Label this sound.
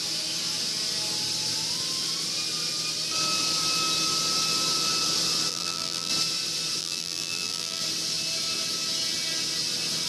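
hiss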